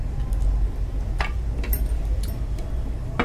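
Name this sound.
tableware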